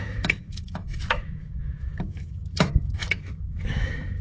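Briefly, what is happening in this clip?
Irregular metal clicks and clinks from a 3/8-inch ratchet, socket and extensions being fitted and worked on a hidden starter bolt, with a little rustling, over a steady low rumble.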